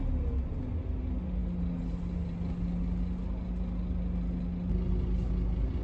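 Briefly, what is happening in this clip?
Scania OmniCity bus engine and driveline running, heard inside the passenger cabin.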